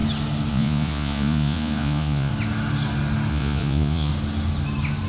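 A steady low engine drone, with short high bird chirps scattered over it.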